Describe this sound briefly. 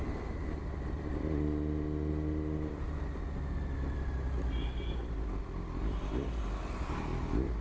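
Kawasaki Z900's inline-four engine heard from the rider's seat, pulling up through the gears.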